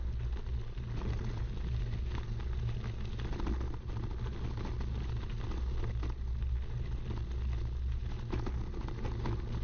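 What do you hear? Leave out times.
Deep, steady rumble of wind and road vibration on a bicycle-mounted camera's microphone, riding over a gravel road, with frequent small clicks and rattles from the tyres on the gravel.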